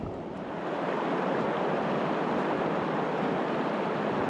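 A fast-flowing river rushing steadily, growing louder about a second in.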